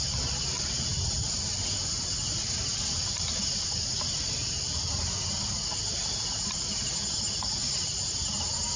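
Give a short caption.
Steady, high-pitched drone of forest insects.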